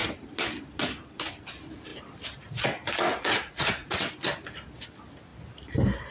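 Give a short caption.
A deck of fortune-telling cards being shuffled by hand, faint.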